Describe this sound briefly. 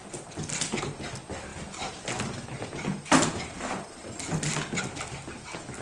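A dog scrambling about: irregular clicks, scuffs and knocks.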